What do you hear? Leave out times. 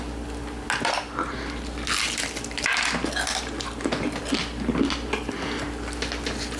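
Close-miked biting and chewing of fried bhatura bread, with irregular short crackles of bites and mouth sounds over a steady low hum.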